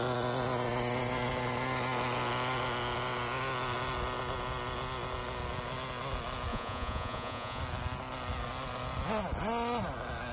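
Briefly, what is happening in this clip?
Traxxas Jato 3.3's small nitro engine (TRX 3.3) idling steadily.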